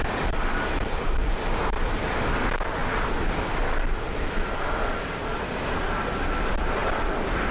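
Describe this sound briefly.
Boeing 737-500's CFM56 jet engines rumbling as the airliner rolls down the runway after landing. Gusts of wind buffet the microphone, making the level rise and fall unevenly.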